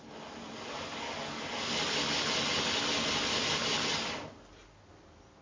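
G-scale model tram's motor chassis running on roller stands under decoder control: it speeds up over about two seconds, runs steadily with a faint high whine, then stops abruptly.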